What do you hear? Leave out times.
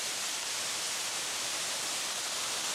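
Mountain brook waterfall cascading over rock ledges.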